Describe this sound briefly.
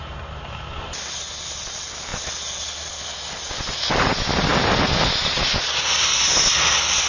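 Oxy-fuel cutting torch hissing as its oxygen jet burns through 20 mm steel plate.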